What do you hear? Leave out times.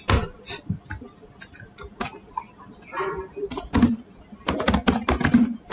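Computer keyboard typing: irregular keystrokes.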